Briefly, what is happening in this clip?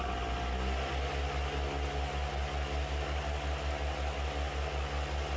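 Paramotor engine and propeller run up on a stand: running at a low throttle.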